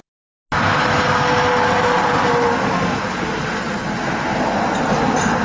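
Steady rush of road traffic noise, cutting in abruptly after a half-second gap of silence near the start.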